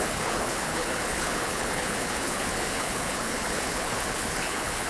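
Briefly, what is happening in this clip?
Steady rain falling on open ground and vehicles, an even hiss.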